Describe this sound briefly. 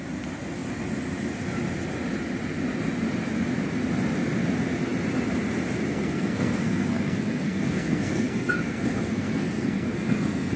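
Freight train of tank wagons rolling past behind a Hector Rail electric locomotive.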